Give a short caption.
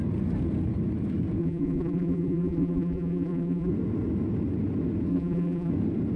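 Boeing 737 cabin noise on final approach, a steady engine drone and air rush with a faint whine.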